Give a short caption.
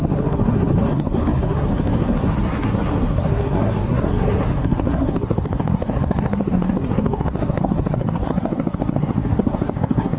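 Small helicopter running on the ground, its engine and rotor heard up close from a camera mounted on the airframe.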